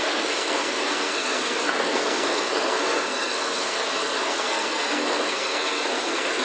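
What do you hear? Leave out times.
Industrial sawmill band saw cutting lengthwise through a log, a steady, unbroken sawing noise from the blade in the wood.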